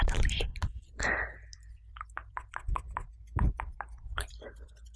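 Close-mic ASMR mouth sounds: a short burst of mouth noise at the start, then about two seconds in a quick, even run of about seven tongue clicks, roughly five a second, followed by a few scattered clicks.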